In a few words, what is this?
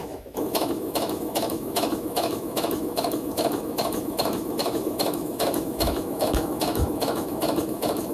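sewing machine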